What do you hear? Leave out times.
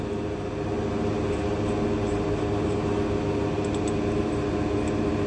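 Steady hum of a CNC milling machine standing with its spindle stopped, broken by a few sharp metallic clinks as a collet tool holder with a small end mill is fitted to the side-head spindle.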